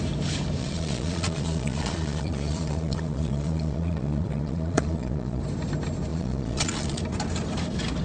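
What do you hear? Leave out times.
Steady low hum of the car's engine idling, heard from inside the cabin, with a few faint clicks and rustles from food being eaten.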